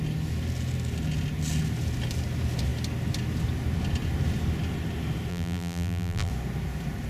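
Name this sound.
car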